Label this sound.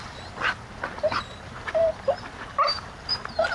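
dog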